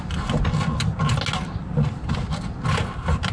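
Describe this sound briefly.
Irregular hard plastic clicks and knocks as a BMW E46 fuel pump hanger assembly is tilted and worked out of the fuel tank opening, its level sender catching.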